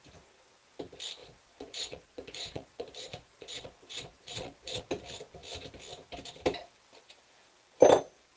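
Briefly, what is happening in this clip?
Socket ratchet clicking in short runs while the T55 Torx bolts holding a Corvette C6 rear wheel bearing assembly to its hub are backed out. A few sharper knocks come through.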